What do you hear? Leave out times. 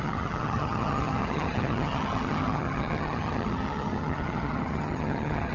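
Steady road traffic.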